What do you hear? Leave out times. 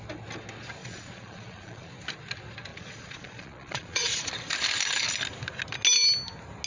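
Car scissor jack being cranked down with its hooked handle rod: repeated metallic clicks and clinks as the handle turns.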